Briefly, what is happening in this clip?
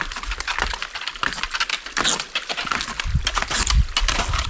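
Snowshoe footsteps crunching and scraping on crusty snow and rock, an irregular run of crackling steps.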